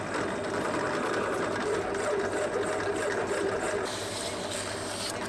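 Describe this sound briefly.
Drill press running with a flat file held against a short metal rod spinning in its chuck: a steady motor hum under the file's continuous rasp as the rod's end is chamfered and cleaned.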